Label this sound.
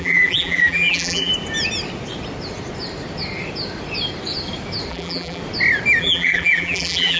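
songbird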